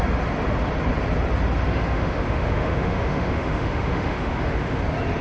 112台灣台北市北投區學園路1號國立臺北藝術大學圖書館 - the sound around the pond
recording in the flower bud
18 October 2012, ~16:00